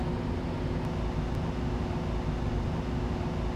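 Biosafety cabinet blower running: a steady rush of air with a low, even hum, and a couple of faint clicks.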